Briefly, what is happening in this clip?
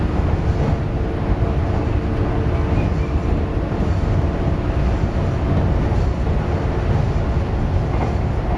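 Interior running noise of a JR West 413 series electric train.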